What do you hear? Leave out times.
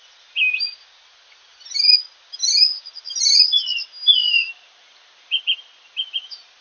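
Birds chirping: a string of short high whistled chirps and calls, many sliding down in pitch.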